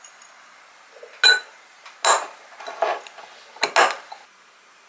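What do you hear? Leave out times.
Glass storage jar being taken apart by hand: its glass lid and metal clips clink and knock against the jar and the table in a handful of short, sharp strikes, one of them ringing briefly.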